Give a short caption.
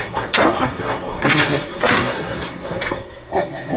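Indistinct conversation in a pool hall, broken by a few sharp clicks of pool balls striking each other.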